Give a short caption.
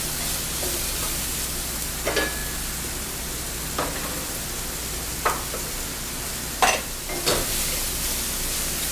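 Chicken, mushrooms and zucchini sizzling steadily in a stainless steel pan while a wooden spatula stirs them. About eight sharp knocks of the spatula against the pan, some ringing briefly.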